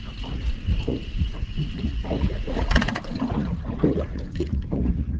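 Water lapping against a small boat's hull while a spinning reel is wound in, bringing a small whiting to the surface; a brief splash of the fish about two and a half seconds in.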